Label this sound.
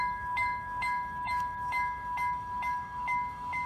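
train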